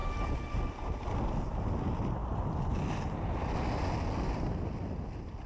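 Wind rushing over the microphone of a camera carried by a skier moving down the slope, a loud, even buffeting that fades out towards the end.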